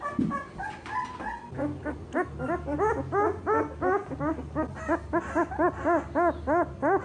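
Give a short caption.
Two-week-old pit bull puppy crying.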